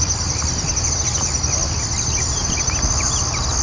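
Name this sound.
insects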